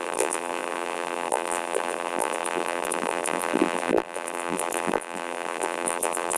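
Computer keyboard keys clicking in an irregular run of single keystrokes as a terminal command is typed, with one louder knock about halfway through, over a steady hiss.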